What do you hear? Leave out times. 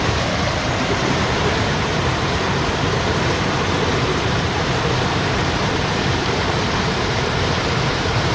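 A steady, even hiss that does not change, like rushing noise, with no distinct events in it.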